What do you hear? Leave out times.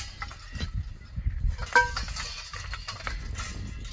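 Metal tent-frame poles clinking and knocking as they are handled and fitted together, a string of short sharp clatters, over a low wind rumble on the microphone.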